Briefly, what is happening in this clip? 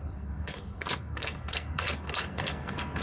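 Bottle jack being let down from under a car's rear suspension arm: a sharp knock.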